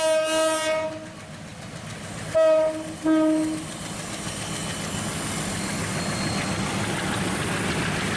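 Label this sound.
train horn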